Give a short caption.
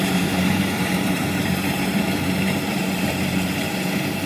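Kubota DC70 combine harvester's diesel engine running steadily while it cuts rice, a low even hum with the machine's threshing clatter.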